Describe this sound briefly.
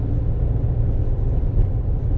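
Steady engine and road rumble heard inside the cab of a Fiat Ducato van as it drives along a road.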